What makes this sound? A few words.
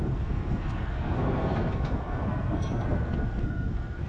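forklift horn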